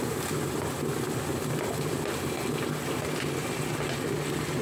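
Onions frying in oil in a pan, a soft steady sizzle with scattered small pops, as sliced tomatoes are tipped in from a tray.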